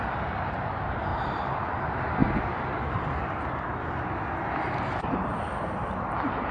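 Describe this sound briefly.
Distant jet airliner flying over, a steady rumble that slowly grows louder.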